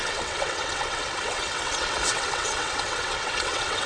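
Steady outdoor ambience: an even rushing hiss with a few faint ticks.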